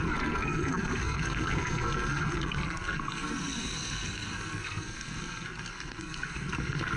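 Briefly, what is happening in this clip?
Scuba diver breathing through a regulator underwater: hissing inhalations alternating with long rushes of exhaled bubbles in a slow, repeating cycle.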